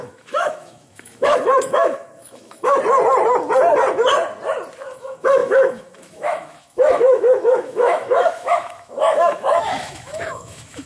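A dog barking and yelping in quick runs of high, pitch-bending yelps, with short breaks between the runs, fading out near the end.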